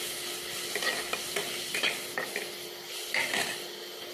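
Metal spatula scraping and clinking against a metal kadhai while stirring onions frying in oil, with a steady sizzle underneath. The scrapes come irregularly, several over the few seconds, the sharpest about three seconds in.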